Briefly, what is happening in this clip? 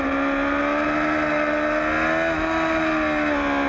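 2008 Yamaha R6's 600 cc inline-four engine running at high revs under race load, its pitch rising along the straights and falling as it slows for the corners, with a few quick jumps in pitch at gear changes.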